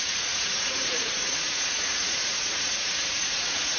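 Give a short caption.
130-amp CNC plasma torch cutting steel pipe.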